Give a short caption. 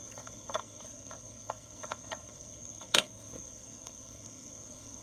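Plastic quart oil bottle and oil filler cap handled at the engine's filler neck: scattered sharp clicks and taps.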